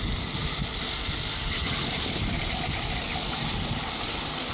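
Electric soybean milk grinder running steadily, its motor grinding soybeans under load.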